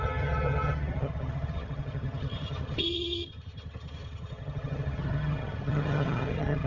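Motorcycle engine running in traffic, with a vehicle horn sounding for about a second and a half at the start and a second, louder horn blast about two and a half seconds in.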